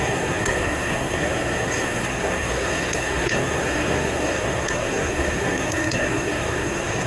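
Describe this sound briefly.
Single-pin picking of a brass 6-pin key-in-knob lock cylinder: about six small, sharp metallic clicks from the hook pick working the pin stacks.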